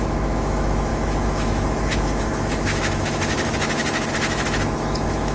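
Crisp fried garlic slices rustling and clicking in a stainless mesh strainer as it is shaken, a rapid patter of small clicks for about two seconds midway through. A steady low hum sits underneath.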